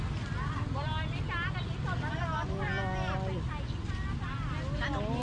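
Nearby voices of people talking in short phrases, over a steady low rumble.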